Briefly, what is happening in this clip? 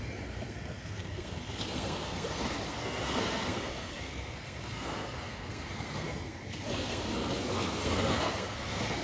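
Small waves breaking gently at the shoreline and washing up over shell-strewn sand in foam.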